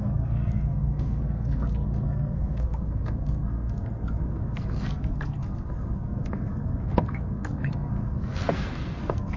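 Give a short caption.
A boat's motor running with a steady low hum, while water laps and ticks against the hull.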